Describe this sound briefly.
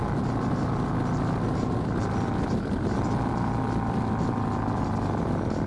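Harley-Davidson Low Rider S 131-cubic-inch Milwaukee-Eight V-twin running loud through an S&S Super Street race-only 2-into-1 exhaust, its pitch rising and falling again and again as the throttle is rolled on and off.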